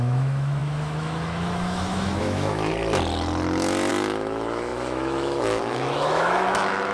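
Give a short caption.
Supercar engines revving and accelerating hard.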